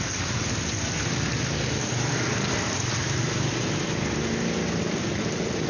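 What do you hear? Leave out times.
Steady rain falling on a wet asphalt street, with motor vehicles passing along the wet road.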